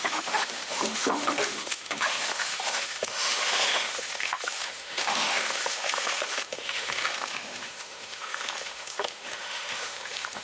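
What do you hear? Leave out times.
Egg-and-flour batter being mixed, with wet, irregular sloshing and trickling.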